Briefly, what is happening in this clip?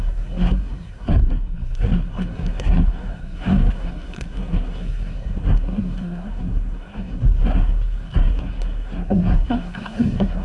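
Wind buffeting the microphone of a camera mounted in a small sailing dinghy under sail in choppy water, with irregular slaps and splashes of water against the hull. The noise is a deep uneven rumble that keeps swelling and dropping.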